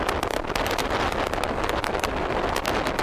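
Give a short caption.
Wind rushing over the microphone on a Honda CB125R motorcycle at motorway speed: a steady roar with constant crackling buffets, the small single-cylinder engine's drone faint beneath it.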